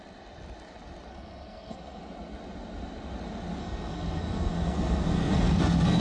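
DB Class 146 electric locomotive approaching on the near track and running past close by, growing steadily louder to its loudest about five and a half seconds in. A steady low hum and a faint high whine run under the rushing noise of the wheels.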